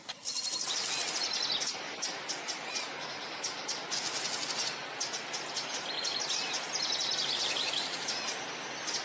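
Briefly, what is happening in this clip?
Gloved hands rubbing a crumbly flour, sesame and butter mixture.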